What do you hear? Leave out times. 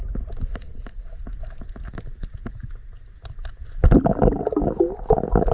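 Muffled underwater sound of a snorkeler swimming with the camera: rushing and gurgling water with low rumbling.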